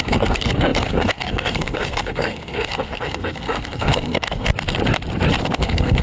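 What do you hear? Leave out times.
A dog panting close to a camera strapped to it, with rubbing and jostling noise from the mount as it moves.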